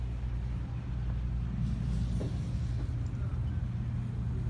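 A steady low mechanical hum, with a brief rush of noise about two seconds in.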